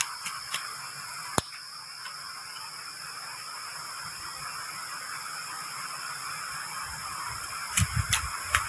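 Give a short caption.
Sharp, irregular cracks and clacks of bamboo being split and trimmed with a machete, with a few duller thumps of handling. Under them runs a steady high shrill of night insects.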